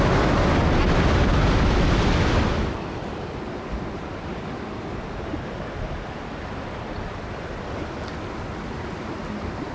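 Waterfall water rushing, loud and steady, cutting off suddenly about two and a half seconds in to a faint, steady outdoor hiss.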